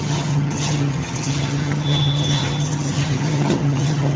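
A hand rubbing and mixing dry gram flour with spices in a steel bowl: repeated soft rustling and scraping strokes against the metal, over a steady low hum.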